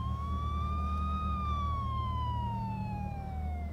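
Police car siren wailing: one slow rise in pitch, then a long slow fall, over a steady low hum.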